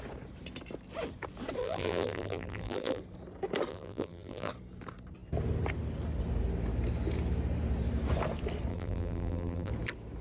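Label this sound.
engine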